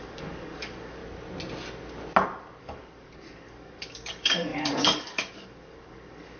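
Metal tongs and serving dishes clinking: one sharp clack about two seconds in, then a quick run of clinks and rattles in the second half.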